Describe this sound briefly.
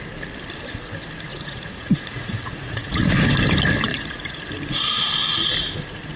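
Scuba diver breathing through a regulator.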